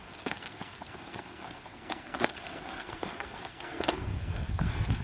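A rider mounting a saddled horse: scattered clicks and knocks of saddle tack and the horse's hooves shifting on dirt. A low rumble builds from about three and a half seconds in.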